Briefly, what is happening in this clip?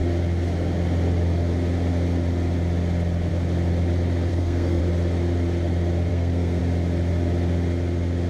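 Cessna 150L's four-cylinder Continental O-200 engine and propeller running steadily at climb power, heard from inside the cockpit.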